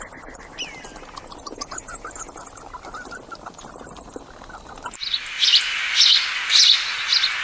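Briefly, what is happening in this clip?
Bat chittering.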